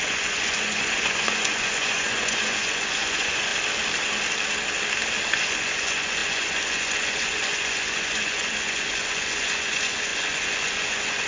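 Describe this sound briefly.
Croissant dough sizzling inside a closed rotating waffle maker, a steady crackle that sounds like rain.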